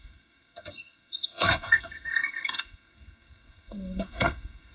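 A long steel pry bar striking and levering flat slabs of stone. A sharp clank comes about one and a half seconds in, followed by stone pieces clinking and scraping, and a weaker knock comes near the end.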